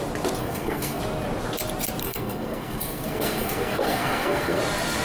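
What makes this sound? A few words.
scissors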